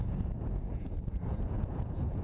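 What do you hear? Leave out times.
Wind buffeting an action camera's microphone: a loud, steady, low rumble that flickers without pause.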